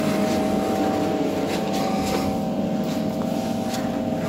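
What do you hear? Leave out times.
Footsteps climbing an indoor staircase: a few light, irregular clicks and taps over a steady low hum.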